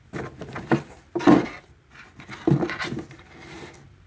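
Sneakers being handled and shifted on a cardboard shoebox: a few short knocks and scuffs, the loudest about one and a half seconds in, with soft rubbing and scuffing near the end.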